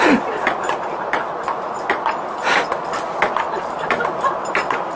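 Table-tennis ball clicking irregularly against the tabletop and the dog's mouth during a rally. Near the start there is one short, louder vocal sound that falls in pitch.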